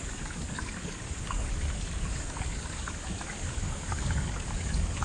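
Outdoor ambience: a steady high insect drone over a fluctuating low rumble, with scattered small crackles.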